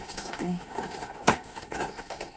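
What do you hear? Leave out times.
Cardboard advent calendar packaging crackling and rustling in the hands as a stiff door is forced open and a small item is worked out of it.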